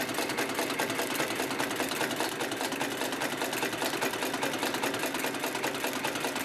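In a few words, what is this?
sewing machine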